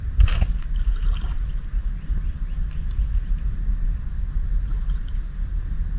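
A steady, high-pitched insect chorus, with one sharp knock just after the start and a low rumble underneath.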